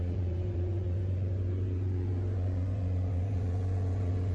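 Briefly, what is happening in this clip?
Piper Arrow's piston engine and propeller at takeoff power, heard from inside the cabin: a loud, steady drone over a strong low hum, through the takeoff roll and the climb-out.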